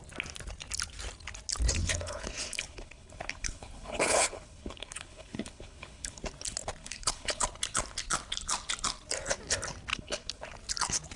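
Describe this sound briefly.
Close-up mouth sounds of someone eating soft mashed boiled rice and potato by hand.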